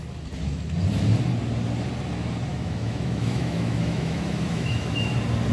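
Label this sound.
vehicle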